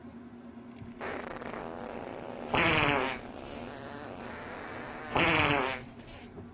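Two cats fighting: a long raspy hiss, then two short screeching yowls a couple of seconds apart.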